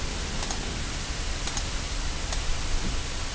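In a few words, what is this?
computer mouse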